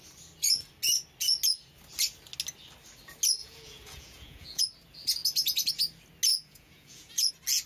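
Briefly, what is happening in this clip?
A flock of Fischer's lovebirds calling: a constant stream of short, sharp, high chirps that come thickest in bunches, with many birds overlapping.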